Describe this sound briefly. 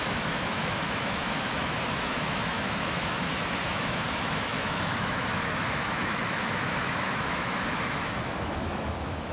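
Steady rushing of a river or falls, an even hiss of water.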